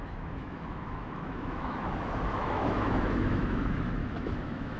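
Road traffic, with a vehicle passing close by about halfway through, growing louder and then falling in pitch as it goes.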